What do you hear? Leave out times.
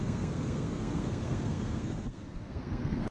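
Ocean surf breaking on a beach, a steady loud rush with wind buffeting the microphone.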